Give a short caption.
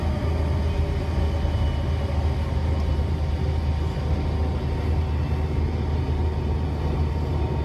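Delta MD-90 cabin sound of the rear-mounted IAE V2500 turbofans over a steady low rumble. The engine whine drops and holds steady.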